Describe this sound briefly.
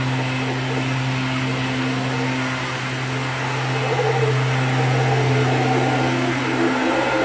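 Mantled howler monkeys roaring: a steady, low droning chorus with a few short dips and breaks.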